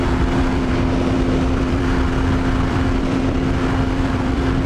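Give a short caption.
KTM Duke 200's single-cylinder engine, remapped with a Powertronic ECU, accelerating at full throttle through the gears.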